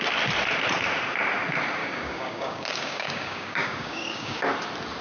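A plastic table tennis ball bouncing: a handful of sharp, ringing pings spaced about half a second to a second apart, heard between points while the ball is out of play. Faint hall noise dies away over the first couple of seconds.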